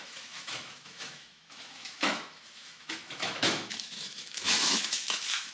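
Plastic packaging and cardboard rustling and crinkling as groceries are handled and pulled out of a box, in irregular bursts. The loudest come about two seconds in and again around four to five seconds in.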